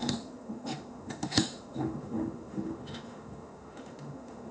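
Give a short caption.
Metal clicks and clinks from a super clamp's T-handle screw being turned by hand to loosen the clamp.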